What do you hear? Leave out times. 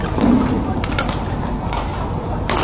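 Badminton rally: rackets hitting the shuttlecock with sharp smacks, along with the thuds of players' footwork on the court mat.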